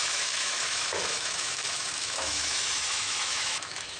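Fermented rice appam batter sizzling steadily in a hot non-stick appam pan, with two light knocks of the pan early on. Near the end the sizzle drops off sharply as a glass lid is set over the pan.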